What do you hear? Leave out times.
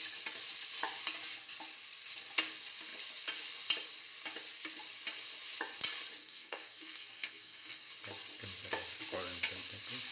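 Diced bell peppers, green chilies, shallots and garlic sizzling in oil in a steel pan as they are stirred, with a steady hiss and scattered clicks of the utensil against the pan.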